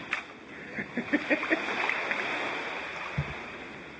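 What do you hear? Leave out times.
Sea kayak paddle strokes splashing and dripping, one after another, with water sloshing around the moving hull.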